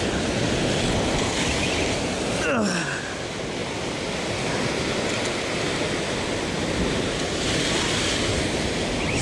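Sea waves surging and breaking in whitewater against the concrete blocks of a breakwall, a steady wash of surf with wind buffeting the microphone. A little over two seconds in, a short sound sweeps quickly down in pitch.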